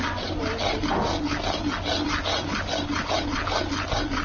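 Spoon scraping rhythmically around a pot, about three strokes a second, as thick milk pera is stirred over the fire.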